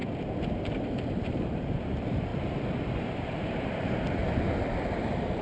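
Steady wind rush and road noise on the microphone of a camera riding on a moving road bicycle.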